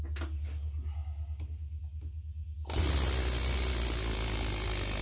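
Pneumatic air hammer hammering on a bolt in the crankshaft end, trying to vibrate a rust-seized pulley off a Kawasaki 15.5 hp engine; it starts about three seconds in and runs loud and continuous. The pulley is not coming free. Before it, a low steady hum and a few light taps.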